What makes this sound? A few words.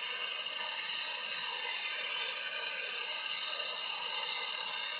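gas torch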